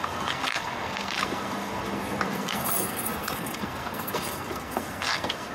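Pressure-washer hose and its metal fittings being coiled and handled, giving scattered clicks and rattles. A faint low hum sits underneath.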